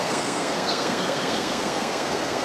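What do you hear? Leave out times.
Fast, muddy river rushing steadily over a riffle.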